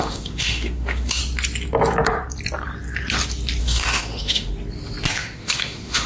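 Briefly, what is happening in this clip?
Close-miked eating: chewing, biting and mouth smacks of two people eating rice noodles, fish and rice, with frequent short clicks of spoons and forks against plates.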